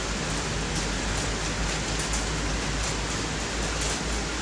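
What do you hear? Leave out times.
Steady heavy rain falling: an even hiss with sharp drop ticks scattered through it and a low rumble underneath.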